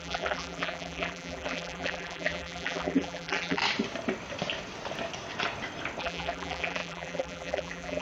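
A bull terrier licking yoghurt out of a plastic pot: faint, irregular wet clicks of its tongue against the pot, a few a second, with one louder click about three and a half seconds in.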